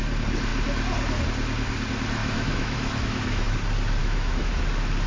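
Boat taxi's engine running steadily, a constant low hum under a wash of noise.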